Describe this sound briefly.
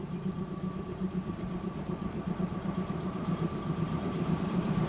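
Electric commuter trains at a station platform. First comes a train's motor whine rising in pitch as it accelerates.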